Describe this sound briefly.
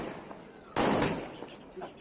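Crackling tin fountain firework going off in repeated bursts of crackles.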